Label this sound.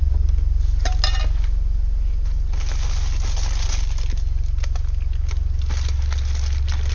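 aluminum foil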